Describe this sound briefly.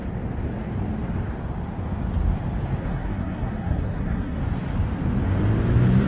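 City street traffic: a steady rumble of cars.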